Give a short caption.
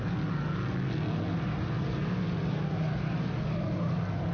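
Several dirt-track race car engines running laps on the oval, a continuous loud drone whose pitch rises and falls as the cars accelerate down the straights and lift for the turns.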